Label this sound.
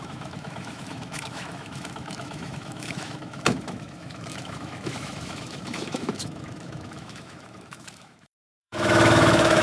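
boat engine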